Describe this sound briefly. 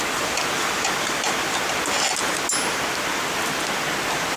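Screwdriver and screws clicking and scraping against the metal printhead carriage plate of a UV printer as the printhead is unscrewed.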